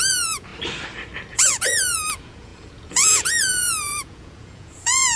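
Recorded cat meows: short high-pitched calls, each rising then falling in pitch, coming in quick pairs about every second and a half, with a single one near the end.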